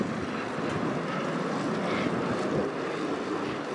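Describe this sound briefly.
Steady rolling roar of wheels on asphalt.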